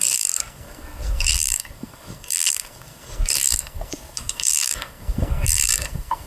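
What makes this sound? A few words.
ratchet wrench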